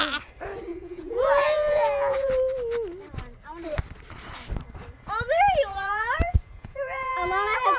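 A child's voice making long, wordless, drawn-out sounds that slide up and down in pitch, with a few short knocks from the phone being handled.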